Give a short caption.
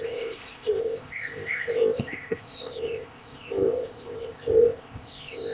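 A chorus of European fire-bellied toads calling from a pond.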